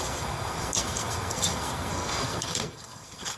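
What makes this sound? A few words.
rocker switch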